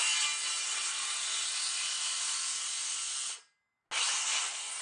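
Milwaukee cordless circular saw cutting through a 2x6 pine board, with a steady, loud cutting noise. It breaks off about three and a half seconds in and starts again half a second later for a last stretch of cutting.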